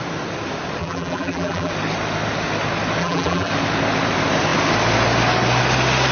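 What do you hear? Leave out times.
A motor vehicle approaching and passing close by.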